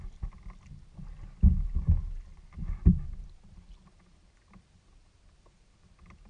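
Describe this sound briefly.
Paddling a Delta 12.10 kayak, heard from a camera on its bow deck: paddle strokes and water over a steady low rumble, with scattered short clicks and knocks.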